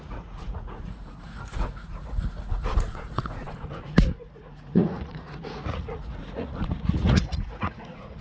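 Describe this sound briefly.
Dogs panting and scuffling in play right against a GoPro camera, with fur and collar rubbing and knocking on the housing.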